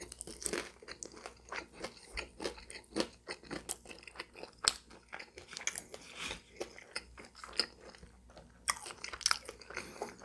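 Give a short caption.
Close-miked chewing and crunching of food, with crisp bites of fried cheese dumplings: many short crackles and clicks.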